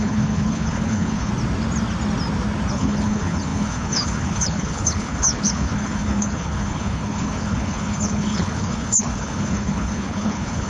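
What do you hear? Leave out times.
Smooth-coated otters chirping.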